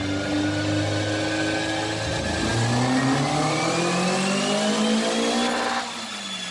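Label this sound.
car engine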